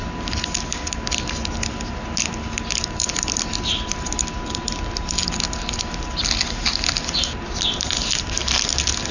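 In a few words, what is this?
snack wrapper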